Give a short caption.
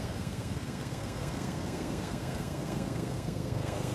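Motor engine noise from passing traffic, a steady low hum.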